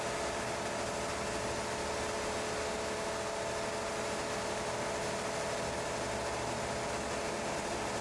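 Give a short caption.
Automatic car washing machine running, a steady mechanical hum with a constant hiss.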